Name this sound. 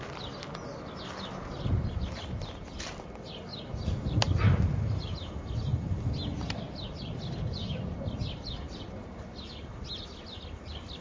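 chirping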